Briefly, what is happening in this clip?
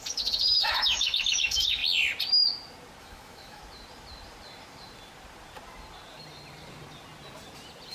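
Songbird singing.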